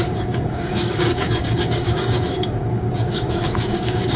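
Sandpaper rubbing lightly over the cured epoxy coat of a glittered stainless steel tumbler in quick, faint back-and-forth strokes, knocking down the small rough bumps ('pokies') left in the first coat.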